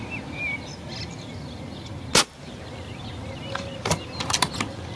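A single sharp shot from a Reximex Throne Gen2 PCP air rifle firing a 33-grain slug, about two seconds in, loud against a quiet outdoor background.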